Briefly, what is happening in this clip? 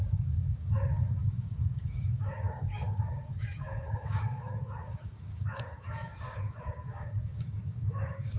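Deep, unsteady low rumble of the Artemis I Space Launch System rocket climbing on its solid rocket boosters and core-stage engines, heard from many kilometres away.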